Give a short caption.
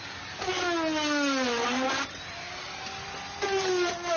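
Electric router cutting into wood: the motor's whine sags in pitch as the bit takes load in the wood and climbs back as it frees, over and over in several passes.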